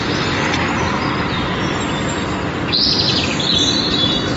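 Steady low ambient rumble, with several short high bird chirps between about two and a half and four seconds in.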